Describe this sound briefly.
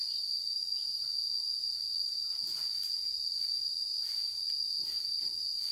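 Insects, crickets by the sound of it, keep up a steady, unbroken high trill.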